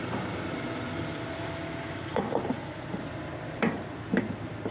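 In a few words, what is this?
metal plate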